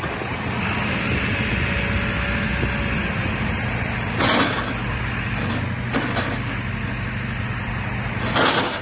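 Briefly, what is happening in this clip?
JCB 3CX Eco backhoe loader's diesel engine running steadily while the front loader arm is raised and lowered on its hydraulics, with a dozen or so sharp knocks scattered through.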